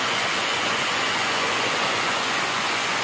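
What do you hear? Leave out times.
Modified underbone motorcycle engine running continuously at high revs through an aftermarket exhaust.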